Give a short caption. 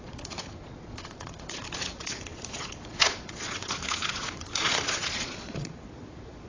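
Hands unpacking camera accessories.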